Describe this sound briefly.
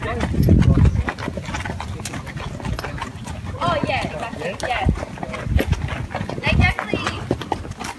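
Horses' hooves clip-clopping at a walk on a dirt track, a run of irregular footfalls.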